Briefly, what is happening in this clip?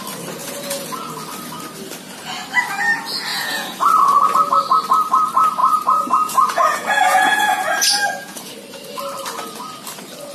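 Zebra doves cooing: strings of rapid, bubbling coos from more than one bird, overlapping and answering one another.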